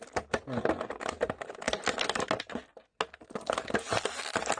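Clear plastic blister packaging of an action figure crinkling and crackling in rapid, irregular bursts as it is handled and pulled apart, with a brief pause about three seconds in.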